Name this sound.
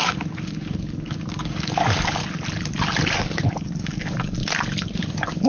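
mud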